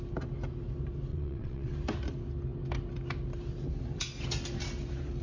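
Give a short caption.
Rubbing, clicks and knocks from the camera being handled against a seat and its fold-down table.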